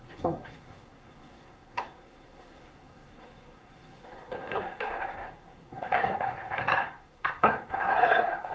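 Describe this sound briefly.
Pool balls clacking against one another as they are gathered by hand at the foot of the table.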